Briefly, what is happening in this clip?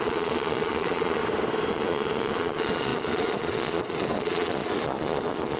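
Steady drone of flight-line machinery and engines.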